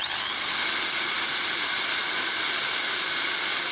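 Bosch GSB 550 impact drill switched on in hammer mode and running free with no load. Its motor whine rises to full speed within about half a second, then holds steady.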